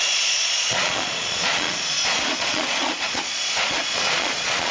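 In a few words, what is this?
jet engine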